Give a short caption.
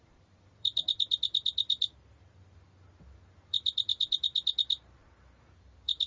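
큰알락귀뚜라미 cricket calling, recorded at 28 °C.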